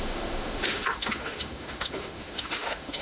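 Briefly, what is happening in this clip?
Irregular sharp clicks and knocks from steel rebar and bar stock being handled and set in place on a steel pipe beam, a few of them louder, over a faint steady hum.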